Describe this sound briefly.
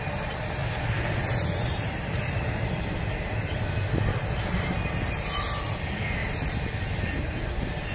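A long intermodal freight train of loaded trailer and container cars rolling past with a steady low rumble of wheels on rail.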